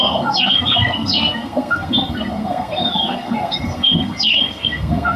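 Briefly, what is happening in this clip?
Small birds chirping.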